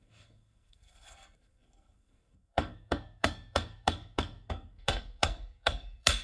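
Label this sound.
drill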